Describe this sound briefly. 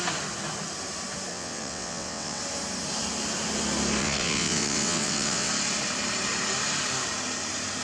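Komatsu PC228 hydraulic excavator running as it digs, its engine and hydraulics working with a pitch that wavers as the boom and bucket move.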